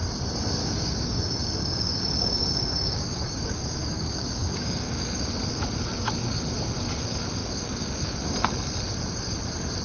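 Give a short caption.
A steady, faint, high-pitched chorus of crickets chirring, with a few short clicks scattered through it.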